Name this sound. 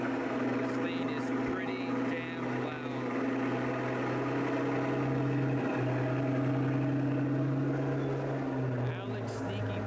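car engine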